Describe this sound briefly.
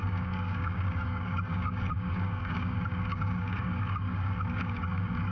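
Off-road vehicle engine running at a steady speed, a constant unbroken drone with no change in pitch.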